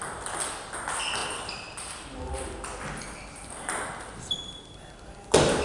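Table tennis ball clicking on the table and paddle, a series of light ticks between and into a point, with one loud sharp knock near the end.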